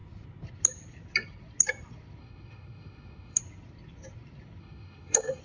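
A northern cardinal pecking at seed on a plastic bird-feeder tray, recorded by the feeder's camera microphone: about six sharp, irregular clicks over a steady low hiss.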